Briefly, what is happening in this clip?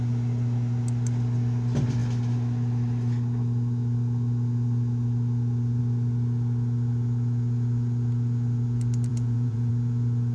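A steady, loud low hum made of a few unchanging tones, like a running machine or electrical hum, with a few faint clicks.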